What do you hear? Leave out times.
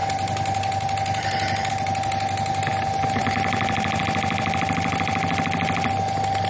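1947 ADE Swedish model steam engine running on compressed air instead of steam.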